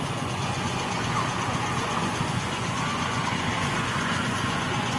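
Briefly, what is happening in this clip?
Steady low rumble of street background noise, with faint distant voices.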